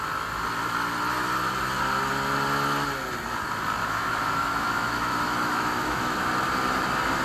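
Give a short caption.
Bajaj Pulsar single-cylinder motorcycle engine accelerating through the gears.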